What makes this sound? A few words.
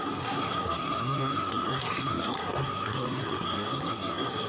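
boiling water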